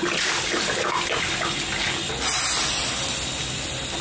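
Water boiling hard in a large wok, bubbling and splashing as cooking wine is poured in from a bottle. About two and a half seconds in it changes to a steadier, hissing boil.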